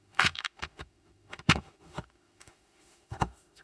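Handling noise from plastic toys: about half a dozen short, sharp clicks and scrapes as a plastic toy horse is knocked and rubbed against a plastic trough.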